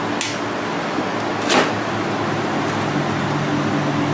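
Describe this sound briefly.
Kitchen noise during cooking: a steady hiss with a low hum, broken by about ten sharp clicks and knocks of utensils and cookware.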